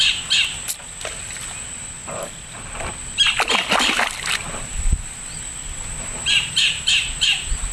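A bird calling in quick series of short notes, three at the start and four near the end, with a brief noisy burst about halfway through.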